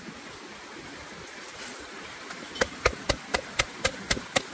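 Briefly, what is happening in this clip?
Steady rush of a flowing stream.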